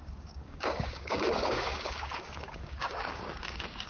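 A hooked trout splashing and thrashing at the water's surface close in. A sudden splash about a second in, then a burst of splashing, with more splashes near the end.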